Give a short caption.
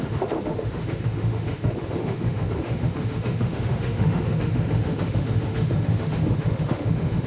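Haine-Saint-Pierre steam locomotive running along the line: a steady rush of steam hiss and running noise.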